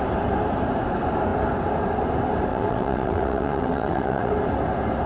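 Dubai Metro train heard from inside the carriage while running between stations: a steady rumble of wheels on rail and traction noise, with no braking or announcements.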